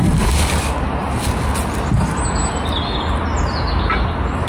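Outdoor background with a loud low thump right at the start and a smaller one about two seconds in as the stove flue pipe is handled in its roof collar, plus a few faint bird chirps.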